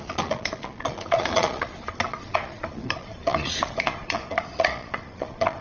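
Wooden spatula beating choux paste in a stainless steel saucepan: quick, irregular scraping and slapping strokes against the pan as the dough takes up the egg yolk.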